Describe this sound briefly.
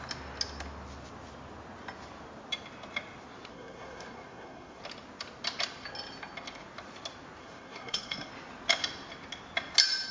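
Metal tools clinking and clicking irregularly against fittings on the 1.3 Multijet diesel's injector fuel lines as air is let out of the fuel system, which holds air after the engine swap and keeps the engine from starting.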